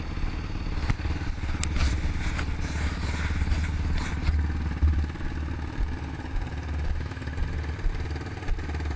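Sport ATV engine idling steadily, with a few sharp clicks in the first half.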